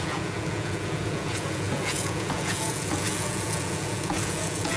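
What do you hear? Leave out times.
Beaten eggs sizzling as they are poured into a hot non-stick frying pan of fried ham cubes and mushrooms, with a slotted spatula scraping and tapping the pan.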